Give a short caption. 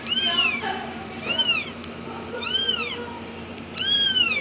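Newborn kitten mewing.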